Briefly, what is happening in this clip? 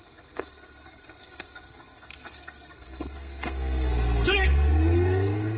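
Military jeep engine pulling up.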